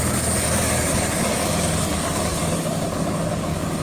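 Gas engine of a large radio-controlled aerobatic plane idling steadily, turning its propeller, with a steady high whine above it.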